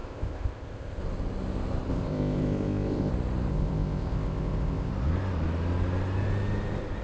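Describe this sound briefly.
Motorcycle engine under way, its pitch rising through the gears in several separate pulls, over a steady rush of wind and road noise on the rider's microphone.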